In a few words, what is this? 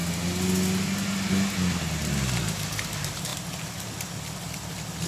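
SUV engine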